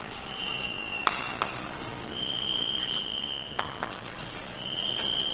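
Chalk writing on a chalkboard: the chalk squeaks three times in a high steady tone, the last two about a second and a half each, with sharp taps of the chalk against the board between the strokes.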